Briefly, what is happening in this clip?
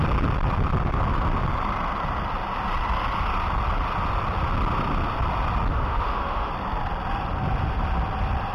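Onboard an electric radio-controlled car racing on asphalt: loud rumbling from road vibration and wind on the camera microphone, under a motor and gear whine that rises and falls in pitch with speed.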